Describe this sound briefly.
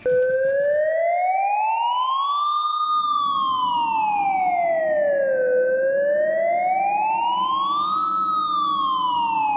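Police siren wailing slowly.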